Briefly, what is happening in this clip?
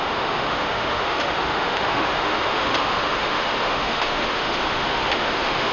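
Puukko knife shaving the ends of a small wooden toggle, a few faint ticks of the blade on the wood, over the steady rush of a small stream.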